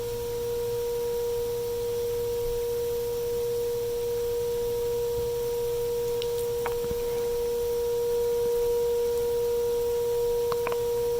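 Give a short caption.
Stomach making a long, steady, pure whining tone that holds one pitch without wavering, with a fainter tone an octave above, all near the threshold of silence.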